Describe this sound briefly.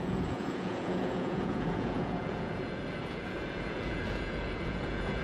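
A 2M62 twin-section diesel locomotive's two-stroke diesel engines rumble as it passes close by at the head of a track-maintenance train.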